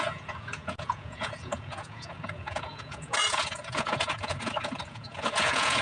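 A steel spoon clinks and taps against a steel bowl, and a plastic packet crinkles loudly twice, about three and a half seconds in and again near the end, as gram flour is tipped out of it into the bowl.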